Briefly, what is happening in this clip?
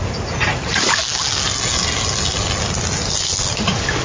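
Lake water splashing and sloshing.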